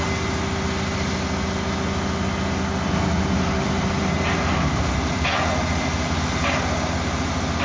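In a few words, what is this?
crane engine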